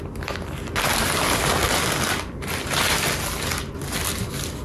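Thin white wrapping paper rustling and crinkling as a package is unwrapped by hand, starting about a second in, with a short break in the middle. A single small click comes just before the rustling.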